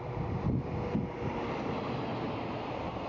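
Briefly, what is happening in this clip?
Container freight train hauled by an ED76 electric locomotive passing close by.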